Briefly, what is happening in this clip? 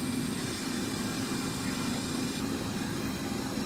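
Car engine running at low speed, heard inside the cabin as a steady low hum.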